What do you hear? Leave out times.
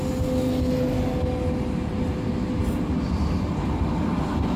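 ES2G 'Lastochka' electric multiple unit pulling away from the platform.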